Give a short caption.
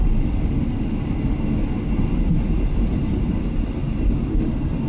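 KA Pasundan passenger train running: a steady low rumble with occasional sharp knocks.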